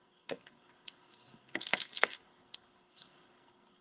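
Small metal parts of a homemade bottle cap lure clicking and jingling as it is handled: a few single clicks, then a quick cluster of clinks about two seconds in, the loudest part.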